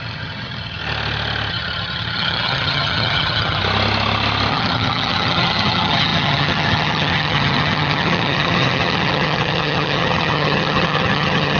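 Indo Farm 3048 tractor's diesel engine running steadily as it pulls a rotavator through a flooded paddy field, puddling the mud; the engine hum grows steadily louder.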